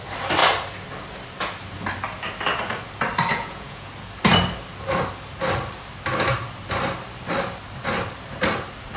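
Hand-held can opener cranked around a tin of tomatoes: a few sharp knocks, then from about halfway an even run of short clicking strokes, about two a second. Onions faintly frying in a wok underneath.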